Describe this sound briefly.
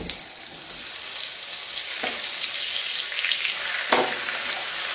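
Onions sizzling in a hot frying pan.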